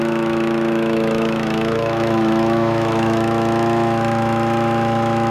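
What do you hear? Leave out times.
Homemade remote-control lawnmower running steadily as it mows.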